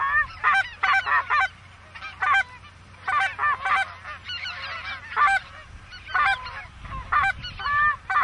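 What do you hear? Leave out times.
A flock of geese honking, many short overlapping calls repeating without a break.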